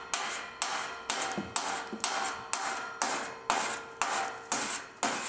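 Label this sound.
metal file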